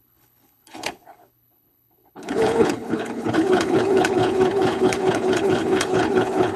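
Viking Jade 20 sewing machine stitching a wide zigzag. The machine starts about two seconds in and runs steadily, with a rapid, even ticking of the needle over its motor hum, then stops at the very end.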